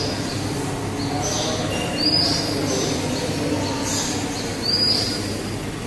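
A bird chirping faintly: a short, high, rising chirp repeated about every two and a half seconds, four times, over a low steady room hum.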